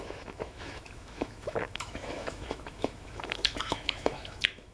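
Biting into a slice of watermelon and chewing it: a run of irregular small crunches and clicks from the fruit in the mouth.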